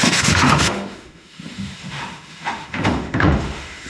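Hand scrubbing of an interior trim piece to lift off grime, in fast, even back-and-forth strokes that stop about a second in. A few lighter rubs and handling knocks follow.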